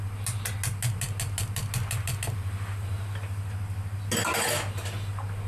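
A quick run of about a dozen mechanical clicks, roughly five a second for two seconds, then a short, louder rush of noise about four seconds in, over a steady low hum.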